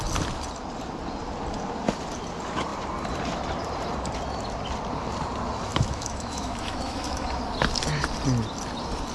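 Hikers' footsteps scuffing and knocking on a rocky dirt trail, with a few sharper knocks among them over a steady low rumble.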